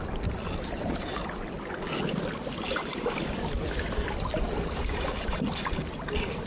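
Outdoor ambience at the water's edge: a steady wash of water with low wind rumble on the microphone, a few soft knocks, and a faint high-pitched tone that comes and goes.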